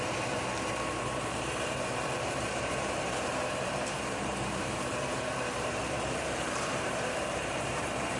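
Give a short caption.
J H Day double ribbon mixer running, its 10 hp drive humming as the stainless steel ribbons turn and tumble a load of coloured balls through the trough in a steady rattle.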